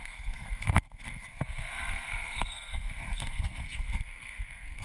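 Rumble and dull thuds of a chest-mounted action camera as its wearer moves and runs on a gym court, with two sharp knocks, about a second in and again near the end, over a steady background din of the gym.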